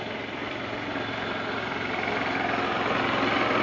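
A motor engine droning steadily, growing gradually louder.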